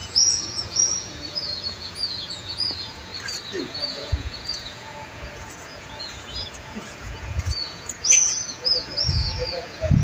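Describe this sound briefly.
Many small birds chirping together.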